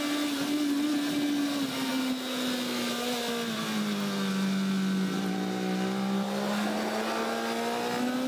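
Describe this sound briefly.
Honda CBR1000RR's inline-four engine at high revs under hard riding, its pitch climbing and falling repeatedly as the rider accelerates and rolls off through the bends.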